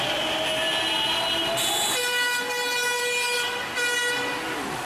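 A pitched horn-like tone held steady for about two and a half seconds from about two seconds in, then sliding down in pitch as it stops, over steady street and crowd noise.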